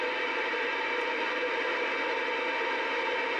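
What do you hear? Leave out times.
Steady static hiss from a CRT Superstar 120 CB radio receiver while its channel selector is stepped through the upper channels.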